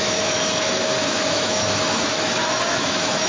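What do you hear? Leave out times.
Steady hiss of a fan blowing air, with a faint constant hum running through it.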